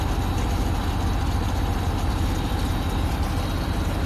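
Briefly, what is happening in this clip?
Volvo Penta dosing unit's electric pump running steadily on bench power, a continuous low hum.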